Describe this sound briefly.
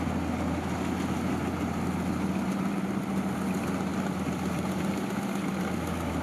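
Diesel engine and threshing gear of a 105X rice combine harvester running steadily as it crawls through a muddy paddy, a continuous low drone that swells and eases a few times.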